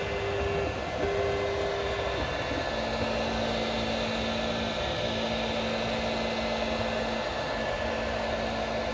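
Anycubic Kobra Max FDM 3D printer mid-print: its fans run steadily under a humming motor tone. The tone breaks off and restarts as the print head changes moves, and drops to a lower pitch about two and a half seconds in.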